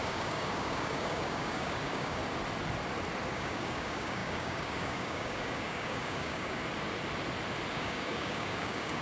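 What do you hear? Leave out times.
Water pouring over a lowhead dam and churning in the pool below: a loud, even rush.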